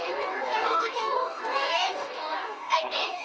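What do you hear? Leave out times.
Several children talking and calling out over one another, their voices overlapping too much to make out words.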